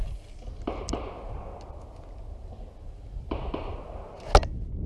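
Spinning rod and reel being worked: a few swishes and light knocks, then a sharp click about four and a half seconds in as the hook is set on a bass. Right after it, the reel is cranked fast with a steady thin whine.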